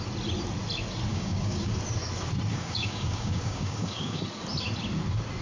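Small birds giving short, scattered chirps over a low, uneven rumble of wind.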